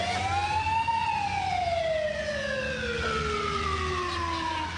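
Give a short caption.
Ambulance siren wailing.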